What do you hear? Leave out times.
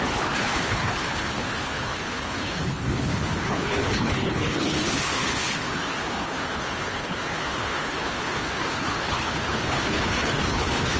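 Sea waves washing and breaking over shoreline rocks.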